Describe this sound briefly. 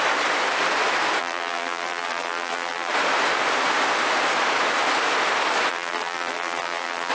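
Steady rain falling: an even hiss that stays the same throughout.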